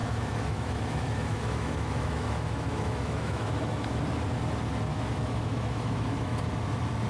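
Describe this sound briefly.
Twin-turbocharged, alcohol-injected V8 of a Pro Mod drag car idling steadily during warm-up.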